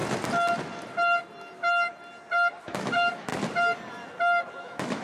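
A horn honking in a steady rhythm of short blasts on one pitch, about one and a half a second, over the crackle of fireworks. A sharp firework bang cuts in about three seconds in and another about five seconds in.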